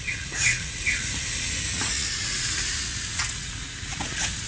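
A white smoke firework tube hissing steadily as it burns and pours out smoke, the hiss swelling about two seconds in. There are a few short high chirps in the first second and some faint ticks.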